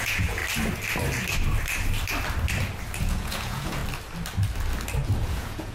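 Scattered finger snaps from an audience, a few to the second and thinning out over the seconds, the spoken-word audience's way of showing approval; a steady low hum runs underneath.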